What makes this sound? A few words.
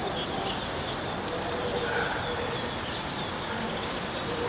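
bird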